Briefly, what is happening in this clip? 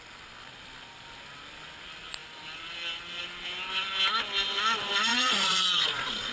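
Petrol-engined radio-controlled model speedboat running on the water, its engine note wavering up and down as it is throttled.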